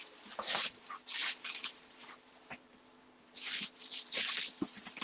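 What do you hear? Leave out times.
Plastic bag and cardboard box packaging crinkling and rustling in several short bursts as a boxed full-size football helmet is unpacked by hand.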